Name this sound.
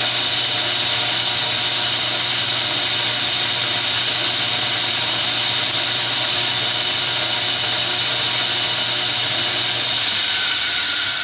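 lathe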